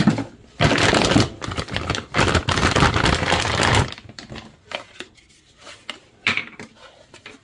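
A plastic packaging bag rustling and crinkling while it is opened and the cardboard box is handled, for about four and a half seconds. Then a few light clicks and knocks as the item is handled, with one sharper knock near the end.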